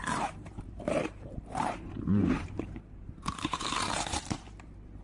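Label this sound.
child shrieking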